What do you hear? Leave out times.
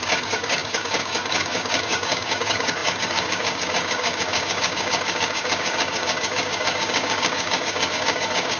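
Electric sewing machine running at a steady speed, its needle stitching a seam through waxed canvas with a rapid, even stitch rhythm.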